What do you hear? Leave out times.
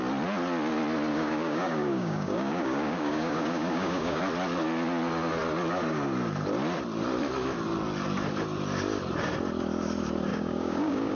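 2012 Suzuki RM-Z250's four-stroke single-cylinder engine being ridden hard on a dirt motocross track, its pitch climbing and dropping back again and again as the rider accelerates, shifts and rolls off.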